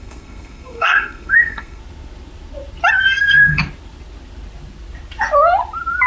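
A cat meowing three times, short calls about two seconds apart, the middle one held slightly longer.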